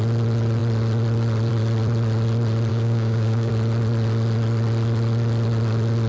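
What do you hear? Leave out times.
Maddoxjets Cyclone 50 pulsejet engine running continuously at full power, a loud steady low buzz whose pitch does not change.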